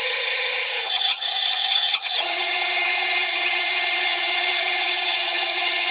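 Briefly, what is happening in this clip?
Horizontal milling machine taking a cut through a strip of bronze with an arbor-mounted disc cutter: a steady machine whine over a hiss of cutting.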